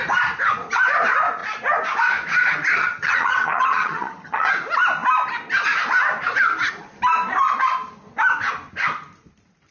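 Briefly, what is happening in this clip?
Puppies barking and yipping rapidly in rough play, high-pitched yaps coming in quick succession.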